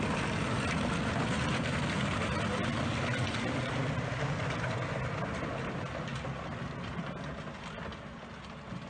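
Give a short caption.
A golf cart towing a chained toy car drives past on gravel, its motor running and the wheels rolling over the stones.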